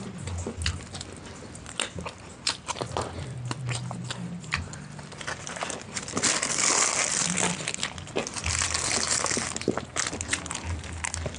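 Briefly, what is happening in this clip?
Close-miked eating: sharp crunches and chewing of breaded fried chicken.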